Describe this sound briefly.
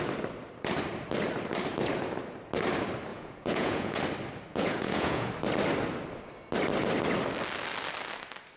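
Röder Nishickeria 30 mm firework cake firing. A hiss comes first.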